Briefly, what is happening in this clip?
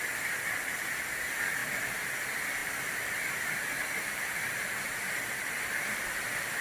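Waterfall pouring down a rock face and splashing into its pool: a steady rush of falling water that never lets up.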